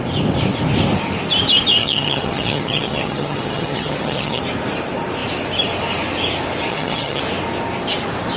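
Small birds chirping in quick repeated notes over a steady low background noise.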